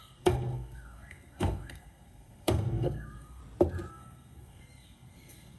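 Four heavy chops of a cleaver through a fish head onto a cutting board, about a second apart, each a sharp thud.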